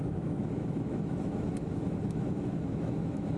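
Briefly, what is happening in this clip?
Jet airliner's turbine engines heard steadily from inside the cabin, a constant roar with a low hum.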